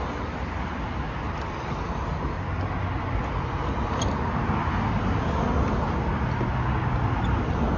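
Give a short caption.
Steady road traffic noise from passing vehicles, swelling gently and easing off.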